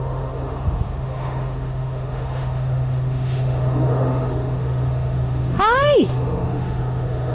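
Steady high-pitched chirring of insects over a low steady hum. A person's short call rises over it near the end.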